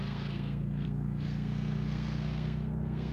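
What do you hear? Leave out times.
Motorcycle engine running at a steady pitch while riding, with wind rushing over the microphone that swells and fades.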